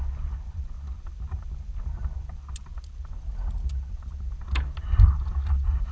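Wind buffeting an action camera's microphone, a steady low rumble, with a few sharp clicks and a heavier thump a little after four and a half seconds in.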